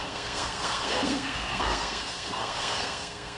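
Two grapplers' bodies and clothing shifting and rubbing on a padded training mat, with a few soft thumps, the loudest about halfway through.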